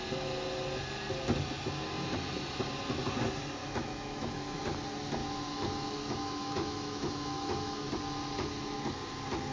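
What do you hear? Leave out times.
MakerBot Replicator 3D printer printing: its stepper motors sing in short tones that jump in pitch as the print head and platform move, over a steady whir from the extruder's cooling fans.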